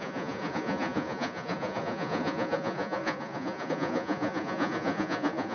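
Hydraulic bucket attachment at work: the engine of a Kubota compact track loader runs under load with the rapid, steady clatter of its MB bucket processing soil and stones. About three seconds in, the sound shifts to an excavator-mounted screening bucket, and near the end a louder engine cuts in.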